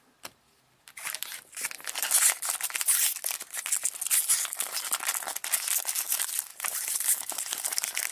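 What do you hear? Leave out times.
Foil wrapper of a Topps baseball card jumbo pack being torn open and crinkled by hand.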